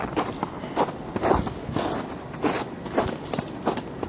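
Footsteps of a person walking on a snow-covered footpath, at an even pace of about two steps a second.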